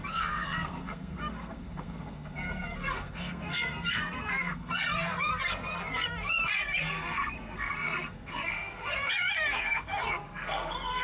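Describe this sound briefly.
Litter of 13-day-old mastador puppies whimpering and squeaking.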